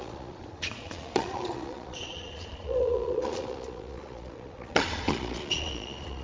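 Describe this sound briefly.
Tennis ball struck by rackets and bouncing on a hard court during a baseline rally: sharp pops at uneven intervals.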